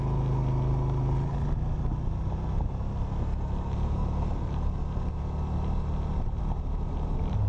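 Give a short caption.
Off-road vehicle engine running while driving over rough ground, a low drone whose pitch steps up and down several times with the throttle. A few short knocks from the bumpy ride are mixed in.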